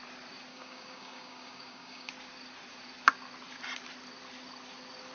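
Steady chorus of insects, crickets among them, filling the background. A single sharp click sounds about three seconds in, with a faint tick shortly before it and a brief rustle just after.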